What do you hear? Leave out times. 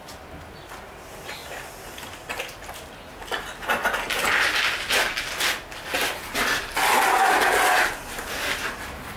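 Scraping and knocking of hand tools and building materials being handled.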